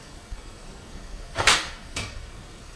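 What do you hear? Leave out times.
Single shots from a CYMA CM052 airsoft RPK striking a paper target.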